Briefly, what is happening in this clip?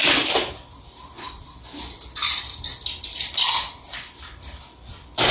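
Clear plastic packaging bag crinkling and rustling as it is handled.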